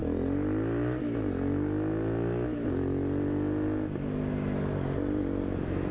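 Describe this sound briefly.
Zontes Roadster R 125's single-cylinder engine running through an aftermarket exhaust.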